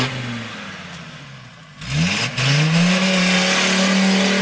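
Off-road 4x4's engine, most likely a Mercedes G-Class, working to drive out of a muddy rut on a slope. The revs fall away at first, then about two seconds in it is revved sharply and held loud at high revs.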